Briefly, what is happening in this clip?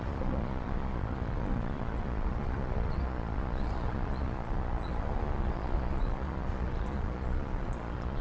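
Steady low rumble of distant city traffic, with small birds chirping now and then above it.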